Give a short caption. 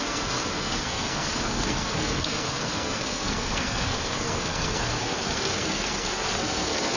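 Steady rain falling on corrugated metal roofs: an even hiss with a few faint ticks.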